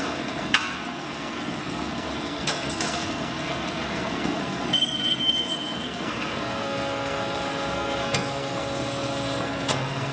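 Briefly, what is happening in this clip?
Hammer blows on a hot steel carving axe head being forged.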